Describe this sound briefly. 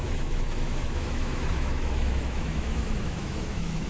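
Truck engine running steadily on the move, with tyre and wind noise on a wet road, heard from inside the cab.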